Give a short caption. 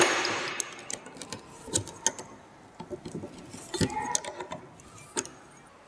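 Steel roller chain and sprocket parts clinking and rattling as they are handled and fitted by hand: a string of sharp metallic clicks and knocks.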